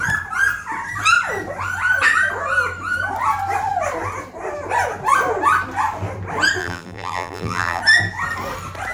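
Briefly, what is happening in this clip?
Young Golden Retriever puppies squeaking and whimpering while they nurse, many short high squeals overlapping one another.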